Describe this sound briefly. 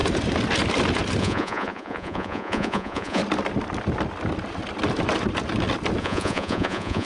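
A DN iceboat's runners rumbling and hissing over the ice at speed, heard through the hull from a camera mounted on the boat.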